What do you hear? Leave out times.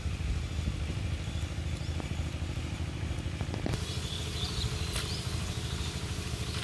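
An engine running steadily in the background.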